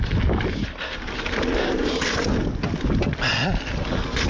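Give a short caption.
Mountain bike riding fast over rough, bumpy trail: tyres on dirt and rock, rattling and knocking of the bike over the bumps, and wind on the microphone.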